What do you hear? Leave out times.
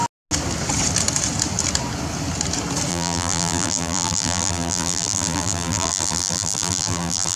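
A dove cooing over a steady low outdoor background.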